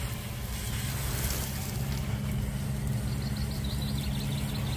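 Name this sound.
birds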